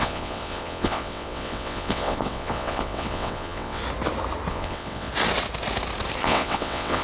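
Footsteps in snow, scattered and irregular, with two louder sharp cracks about five and six seconds in.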